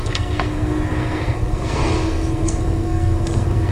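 A few faint, light clicks of metal valve-train parts being handled as a loose rocker arm is worked out of the cylinder head, over a steady low hum.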